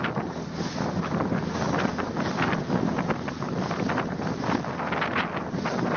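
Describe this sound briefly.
Strong wind blowing across the microphone over the rush and splash of choppy sea water, with frequent gusty surges throughout.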